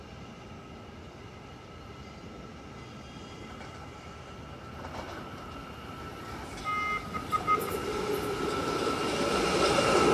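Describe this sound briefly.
New BART train pulling into the station.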